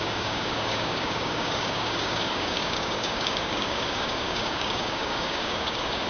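Steady rain falling during a thunderstorm, an even hiss with faint scattered drop ticks.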